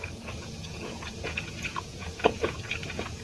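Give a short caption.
Close-up chewing of rice and aubergine curry eaten by hand, with many short, irregular wet clicks of the mouth. Fingers mix rice on a steel plate between bites.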